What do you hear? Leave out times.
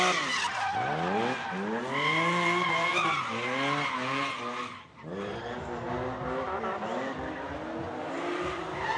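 BMW 3 Series drift car engine revving up and down again and again as the car slides, with tyres squealing and skidding.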